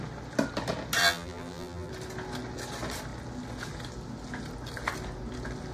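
A cooking utensil knocking and scraping against a pan while stirring wet taro leaves and onions, with a few sharp knocks about a second in and softer ticks after. A low, steady simmer of the food runs underneath.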